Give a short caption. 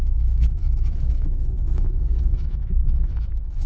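Cabin sound of a 1990 Lada Samara (VAZ-2108) creeping over a broken, rutted road: a steady low engine and road rumble with scattered small knocks and rattles.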